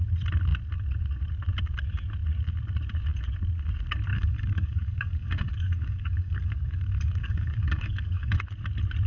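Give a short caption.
Pedal go-kart rolling along tarmac: a steady low rumble from the wheels and frame, with many quick rattles and clicks from the chassis.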